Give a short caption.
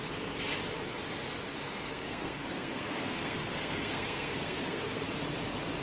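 Aluminium-plastic recycling machinery running: a loud, steady rush and hum from the crushing and grinding equipment.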